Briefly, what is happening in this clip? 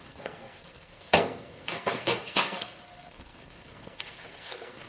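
Clatter of hard objects being handled.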